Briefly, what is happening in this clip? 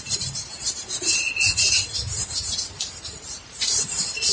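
Cloth rubbing stain into a wooden (oak) AK handguard: faint, fast, scratchy back-and-forth wiping that comes in stretches with short pauses.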